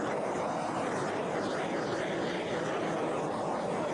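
Steady hiss of a Bernzomatic TS4000 propane hand torch's flame, held burning as it is swept over wet epoxy to pop surface bubbles.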